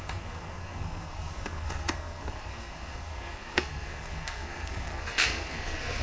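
Scattered light clicks and taps of a screwdriver on the plastic housing and timer plate of a Fleck 5600 water softener control valve as its screws are driven back in, over a steady low hum. A brief rustle comes about five seconds in.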